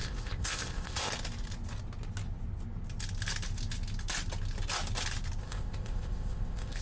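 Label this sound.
foil wrapper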